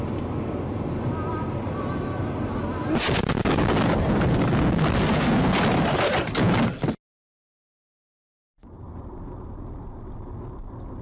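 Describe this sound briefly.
Dashcam audio of a car at highway speed.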